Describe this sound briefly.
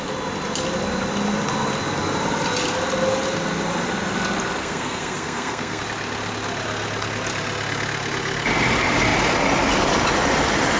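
City street traffic.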